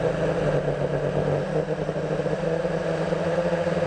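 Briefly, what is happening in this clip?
Blade 350 QX2 quadcopter's four brushless motors and propellers humming steadily in flight, picked up by a GoPro mounted on the drone.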